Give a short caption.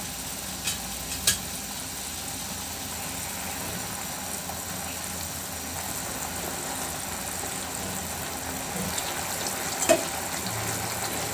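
Mustard-paste gravy bubbling and sizzling in a frying pan with fried hilsa steaks in it, a steady hiss broken by occasional sharp clicks and pops.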